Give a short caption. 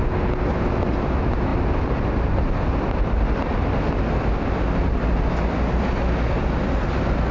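Busy city street: steady traffic noise from a multi-lane road, with wind buffeting the microphone.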